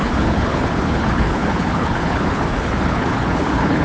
Muhlenberg College Hillel, West Chew Street, Allentown, PA, USA - Muhlenberg College Campus Security Office (Outside)
Recorded right outside the Campus Security Office at Muhlenberg college.